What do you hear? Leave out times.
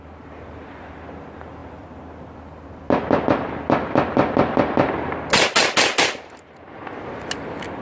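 Gunfire.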